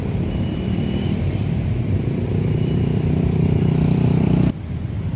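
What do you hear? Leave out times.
Street ambience of light road traffic, with motorcycle and car engines running and passing.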